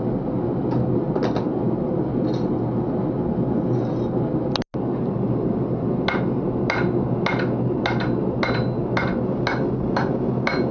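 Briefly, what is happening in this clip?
Hand hammer striking a hot meteorite Damascus bar on the anvil.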